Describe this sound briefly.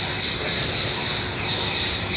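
A bird chirping.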